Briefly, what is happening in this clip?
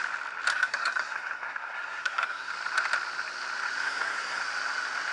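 Zenair 701 light aircraft landing on a rough dirt strip: the engine runs at low power with wind rushing past.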